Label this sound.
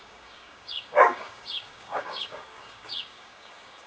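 dog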